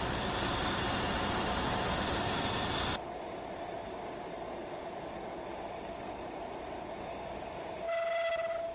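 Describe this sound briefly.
Cabin noise of a Cessna 172 on approach and landing.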